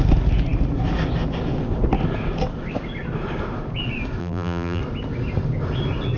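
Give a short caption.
Outdoor ambience on a wooded hiking trail: wind rumbling on the microphone and footsteps and handling noise from a camera carried by someone walking, with birds chirping in the background.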